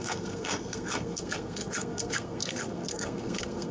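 Tortilla chips being bitten and chewed: a quick, uneven run of crunches.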